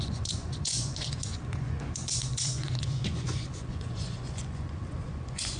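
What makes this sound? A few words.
plastic connectors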